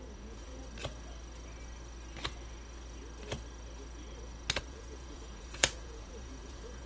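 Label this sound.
trading cards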